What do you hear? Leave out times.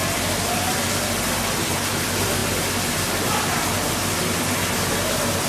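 Steady rushing background noise of an aquarium hall, with a low steady hum and faint distant voices.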